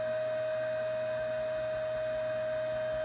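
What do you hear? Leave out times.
Vacuum cleaner running steadily with a strong high whine, its stocking-covered nozzle sucking up loose scenery grass.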